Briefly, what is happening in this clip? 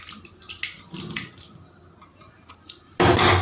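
Boiled whole urad dal and its cooking water being poured from a pot into a kadai of thick masala, splashing and sloshing in two spells.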